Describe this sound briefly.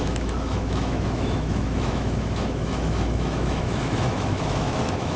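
Traction elevator cab travelling down.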